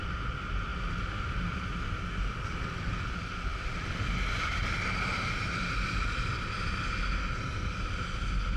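Motorcycle riding on a wet road: wind buffeting the microphone over the steady running of the engine, which strengthens a little about halfway through.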